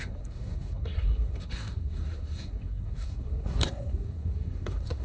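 Plastic spoon scraping and clicking against the inside of a paper cup in a few short, separate strokes, over a low steady rumble.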